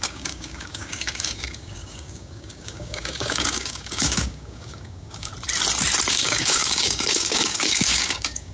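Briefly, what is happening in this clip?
Broken plastic casing pieces and circuit boards of a smashed CD player radio being handled and dropped on a concrete floor: scattered clattering and rattling, with a loud busy run of clatter late on.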